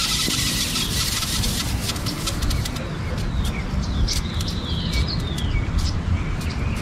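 A hiss of escaping air fades out about two and a half seconds in. Birds chirp after that, with scattered light ticks.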